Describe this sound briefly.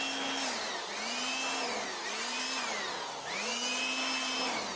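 Handheld electric air blower blowing dust out of a power amplifier's chassis.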